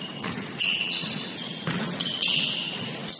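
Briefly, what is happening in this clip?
Basketball shoes squeaking on a hardwood court in many short, high chirps.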